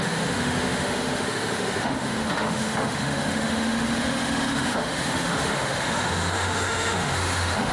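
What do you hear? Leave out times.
A large Hitachi hydraulic excavator's diesel engine running steadily under load as its bucket digs into stony soil, with occasional knocks and scrapes.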